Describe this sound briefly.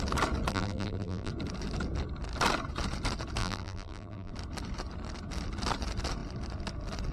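Steady loud rumble and rushing noise from wind on the microphone while riding.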